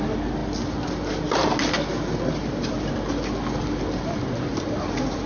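A tennis racket striking the ball once, a sharp loud knock just under one and a half seconds in, followed by two lighter knocks, over a steady low hum.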